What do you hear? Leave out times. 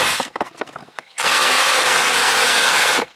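A jigsaw cutting beech in short bursts, broken by cuts. For the last two thirds, an electric drill clamped in a drill stand spins a sanding disc against the wood, a steady motor whine whose pitch dips and recovers as the wood is pressed on the disc.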